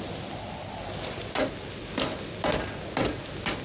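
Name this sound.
ticking mechanism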